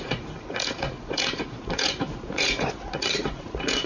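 Small hand socket ratchet clicking in short runs, about one stroke every 0.6 seconds, as it tightens the nut on a homemade bolt-and-socket puller pressing a swingarm bearing out.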